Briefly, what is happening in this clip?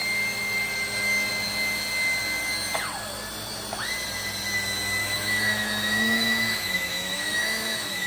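JJRC Dusk 4-channel micro RC helicopter in flight: its small electric motors whine steadily with the rotors.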